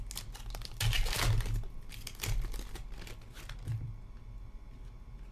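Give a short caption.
Foil wrapper of a hockey card pack being torn open by hand.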